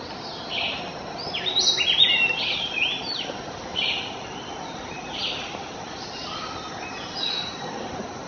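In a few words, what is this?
spider monkey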